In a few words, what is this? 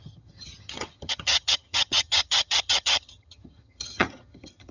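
scraping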